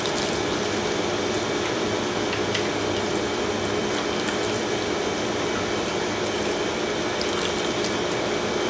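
Hot pho broth being ladled from a stainless stockpot and poured into a ceramic bowl over noodles and raw beef slices, with light splashing and drips, over a steady low hum.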